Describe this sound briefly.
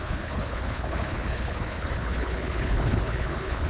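Diesel engine of a grab lorry running steadily, with a couple of short hisses and a thud.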